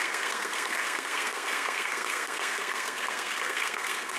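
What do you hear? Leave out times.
Banquet guests applauding.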